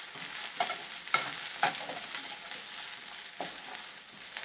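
Green peas and fried onions sizzling in hot oil in a non-stick frying pan as they are stirred with a spoon, with a few sharp taps and scrapes of the spoon against the pan, the loudest about one and a half seconds in.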